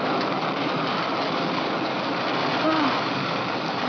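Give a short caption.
The steady rush of a car driving in rain.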